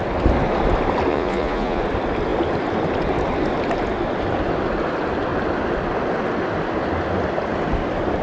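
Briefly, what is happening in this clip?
River current rushing steadily over rocks and around the wading angler, with a few brief sharp sounds here and there.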